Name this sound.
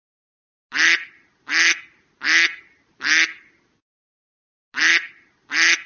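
duck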